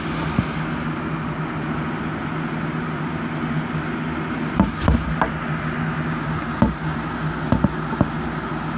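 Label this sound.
handling noise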